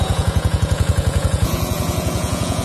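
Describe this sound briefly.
Walk-behind two-wheel hand tractor with a slasher mower deck, its engine running steadily with a fast, even chugging as it mows through undergrowth.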